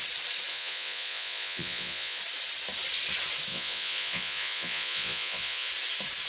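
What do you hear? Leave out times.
Sliced chicken with ginger, garlic and onion sizzling steadily in hot oil in a stainless steel wok as it is stirred.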